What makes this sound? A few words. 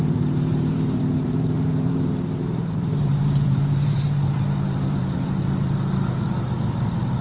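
car engine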